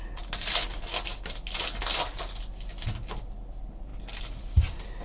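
Trading-card pack wrapper crinkling as it is torn open, then the cards rustling as they are slid out and handled. A short thump about four and a half seconds in.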